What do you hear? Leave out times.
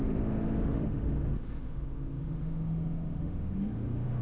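Golf GTI TCR's turbocharged 2.0-litre four-cylinder engine under hard driving, heard from inside the cabin: its pitch keeps climbing and falling with the throttle, with several abrupt drops and jumps along the way.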